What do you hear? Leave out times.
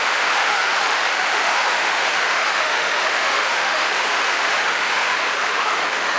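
Large audience applauding steadily in an arena.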